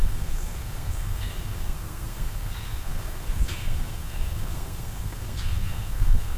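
Outdoor ambience: a steady low rumble with faint, scattered bird chirps, a couple of them quick downward-sliding calls.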